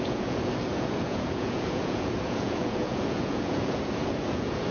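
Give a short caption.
Steady rumbling whir of a long metro escalator running while being ridden, one of the old 1974 Hansa Fahrtreppen units still in service.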